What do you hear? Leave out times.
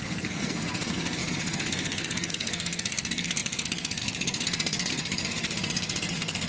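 A small riverboat's engine runs steadily under the rush of water along the hull.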